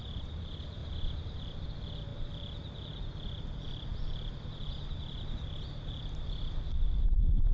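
Insects chirping in a steady pulsing rhythm, about two chirps a second, over a low background rumble. Near the end wind buffets the microphone with a louder low rumble.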